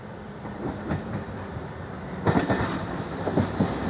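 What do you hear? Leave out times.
Electric double-deck intercity passenger train passing over a level crossing: its wheels clatter louder as it approaches.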